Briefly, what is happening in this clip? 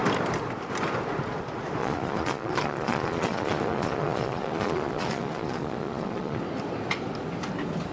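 Wooden roller coaster train running along its track, a dense rumble with many sharp clicks and clacks from the wheels on the rails.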